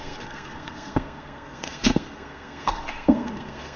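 A leather tool bag being handled and lifted off a workbench: a few short knocks and rustles. The loudest come about two seconds in and again just after three seconds.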